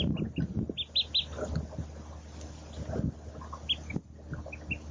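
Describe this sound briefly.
Mallard ducklings peeping in short high notes, in quick runs of two or three. Low soft thuds and rustling come from the hen shifting on the nest right beside the microphone.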